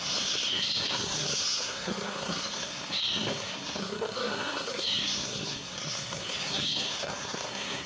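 Small birds chirping on and off, with one soft rising-then-falling meow from a domestic cat about halfway through.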